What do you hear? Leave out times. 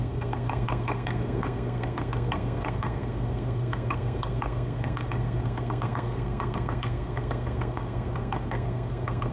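A downy woodpecker pecking at the wooden birdhouse's entrance hole, chipping away the wood to enlarge the opening: short runs of rapid taps repeated with brief pauses, over a steady low hum.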